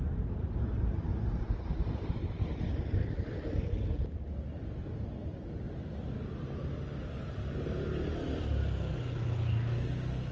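City street traffic: road vehicles running past in a steady rumble. A low engine hum swells about seven and a half to nine and a half seconds in as a vehicle goes by.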